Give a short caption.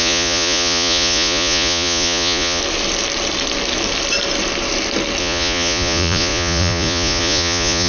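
Stuffed bitter gourds sizzling steadily in hot mustard oil in a kadhai as a steel ladle turns them over, with a couple of light knocks of the ladle against the pan.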